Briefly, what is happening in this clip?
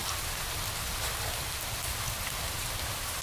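Wood fire crackling in a fireplace.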